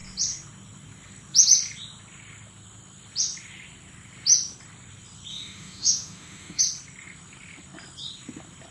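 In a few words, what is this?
bird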